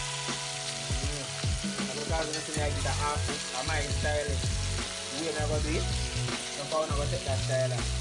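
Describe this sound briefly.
Whole fish frying in hot oil in a pot, a steady sizzle, with a cooking utensil now and then stirring and turning the fish.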